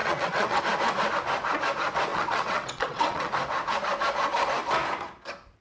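Hand backsaw with a steel blade (Black+Decker) cutting a strip of wood at 45 degrees in a mitre box: quick, even back-and-forth strokes. The strokes stop a little over four and a half seconds in as the blade cuts through.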